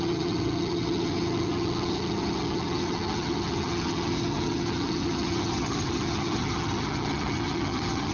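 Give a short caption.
Heavy road-construction machine's diesel engine running steadily.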